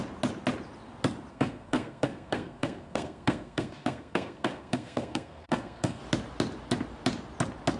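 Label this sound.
knife chopping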